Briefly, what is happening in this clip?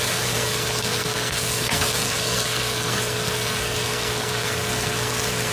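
Onions, peppers and tomatoes sizzling steadily in a nonstick frying pan while a wooden spatula stirs them, with sharp clicks now and then as it knocks the pan. A steady low hum runs underneath.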